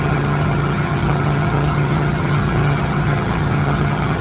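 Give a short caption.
Champion log splitter's small gas engine running at a steady, unchanging speed, with no split underway.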